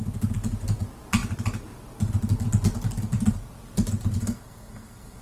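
Typing on a computer keyboard in quick bursts of keystrokes, a few words at a time, stopping about three-quarters of the way through.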